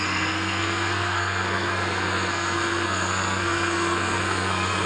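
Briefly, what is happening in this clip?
A vehicle engine running steadily, slowly growing louder.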